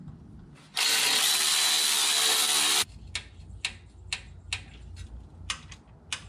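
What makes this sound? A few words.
cordless ratchet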